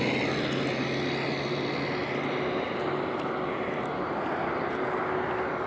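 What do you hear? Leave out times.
Steady engine hum and tyre and road noise from a vehicle moving along an asphalt road.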